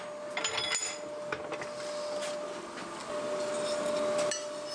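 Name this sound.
hammer on anvil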